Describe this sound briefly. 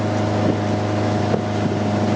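Stingray 185LS ski boat's engine running steadily at towing speed, heard from the stern.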